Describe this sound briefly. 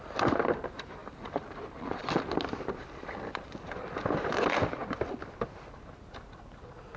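Cardboard timing-belt kit box being handled and prised open at its glued flap: a handful of short scraping bursts.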